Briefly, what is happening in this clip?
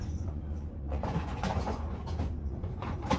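Steady low hum.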